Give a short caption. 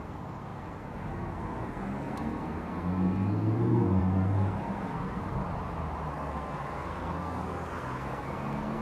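Road traffic on a wide suburban road: a steady rush of tyre and road noise.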